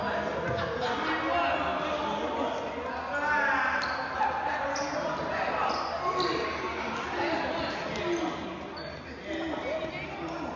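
Echoing gym: a basketball bouncing several times on the hardwood floor amid indistinct talking and calling out from players and onlookers.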